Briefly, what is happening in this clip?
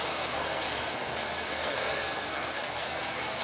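Stainless-steel snack-food frying machine running: a steady mechanical rattle over a low motor hum.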